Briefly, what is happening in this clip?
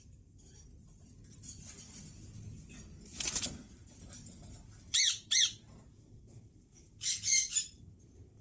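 Indian ringneck parakeets giving short, harsh screeching calls, about eight of them spread out, some in quick pairs, over a faint low hum.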